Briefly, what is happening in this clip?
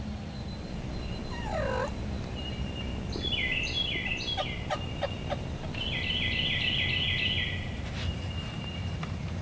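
Wild turkey gobbling from the roost.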